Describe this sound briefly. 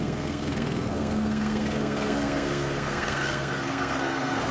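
Eurocopter AS350 B2 Astar helicopter flying overhead: main rotor beat and a high turbine whine.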